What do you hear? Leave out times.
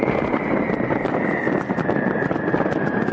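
Large fireworks display.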